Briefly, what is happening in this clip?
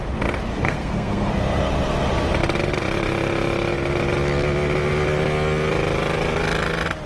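Yamaha RX-King's two-stroke single-cylinder engine revving up and shifting through the gears several times over, with a rush of wind underneath.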